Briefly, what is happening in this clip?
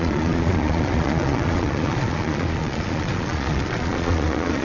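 1905 Bing live-steam 0 gauge tinplate locomotive running with its passenger cars on tinplate track: a steady hissing rattle of steam and wheels on the metal rails, with a low rumble underneath.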